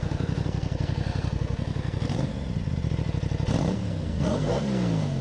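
Aprilia RS 660's 659 cc parallel-twin running through a Motobox-modified stock exhaust, warm. It idles with an even pulsing beat, then from about two seconds in is revved in about four quick throttle blips, each rising and falling back.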